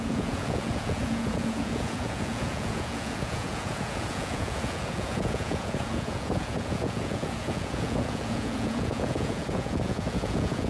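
Yamaha 252SE jet boat under way: wind buffeting the microphone and water rushing and splashing past the hull, with a faint steady low engine hum underneath.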